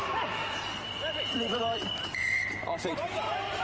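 Referee's whistle: a short, sharp blast a little past halfway, blown for an infringement at the breakdown that the commentary puts down to Japan being over-eager. Voices from the pitch and stands are heard under it.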